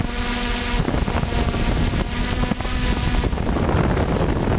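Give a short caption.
DJI F550 hexacopter's electric motors and propellers whining at a steady pitch, picked up by the camera on board, with wind rushing over the microphone.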